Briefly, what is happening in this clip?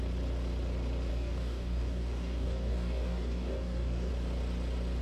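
Two 8-gallon-a-minute pressure-washer engines running steadily together under load, with a steady hiss over the engine sound.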